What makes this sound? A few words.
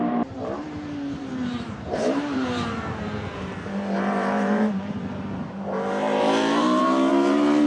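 race car engine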